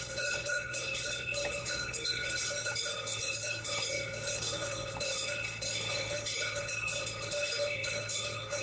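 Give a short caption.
Many cowbells on a herd of walking cows clanging together in a continuous jangle of several ringing pitches.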